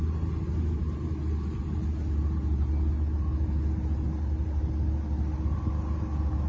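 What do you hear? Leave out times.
Small boat's motor running steadily under way: a continuous low rumble with a held hum.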